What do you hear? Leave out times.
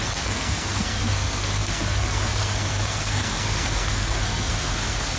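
Steady rain falling on a lawn and wet concrete pavement, an even hiss with no breaks.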